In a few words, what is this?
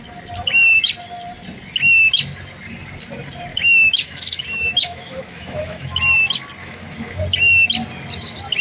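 tailorbird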